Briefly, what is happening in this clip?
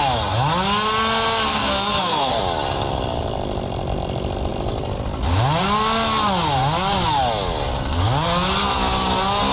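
Chainsaw cutting palm fronds.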